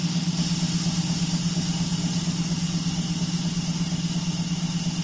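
MR-1 gantry CNC mill's spindle running a small two-flute end mill through aluminum, with mist coolant spraying: a steady hum under an even hiss, unchanging throughout.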